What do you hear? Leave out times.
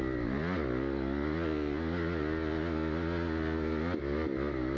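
Dirt bike engine heard close up from a camera on the bike, revving up and down over and over as it is ridden along a dirt trail, its pitch rising and falling with throttle and gear changes.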